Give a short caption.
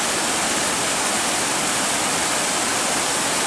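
Waterfall in spate, swollen by rain: a loud, steady rush of falling water that does not change.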